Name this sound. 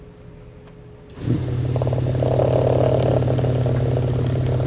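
vibratory tumbler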